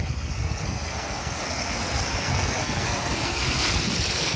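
Small waves breaking and washing through shallow surf, with wind rumbling on the microphone. The hiss of the wash swells near the end.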